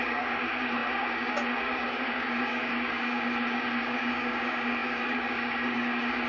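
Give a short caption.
CB radio speaker putting out a keyed carrier with no voice on it: a steady hiss with a constant low hum, which comes on abruptly with a click.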